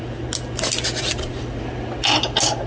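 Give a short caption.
Small clicks and rustles of costume jewelry being handled in the fingers.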